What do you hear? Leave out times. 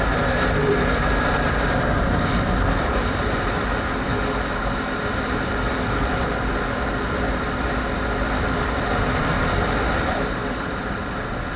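Wind rushing over the microphone of a moving sportbike, with the 2010 Yamaha R1's inline-four engine running underneath.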